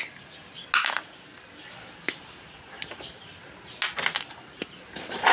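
Irregular sharp clicks and small snaps from pliers and wire connectors being handled while spliced motor wires are worked on, about eight in all.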